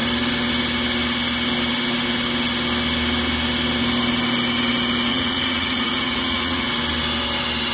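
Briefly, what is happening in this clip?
Brushless hoverboard hub motor spinning a fan blade at high speed: a steady electric whine with several held tones over a rush of air from the blade.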